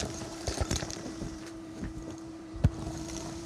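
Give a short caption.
Cylinder vacuum cleaner running steadily with a constant motor hum while its floor tool sucks up a pile of fluff, coins and small debris from a carpet.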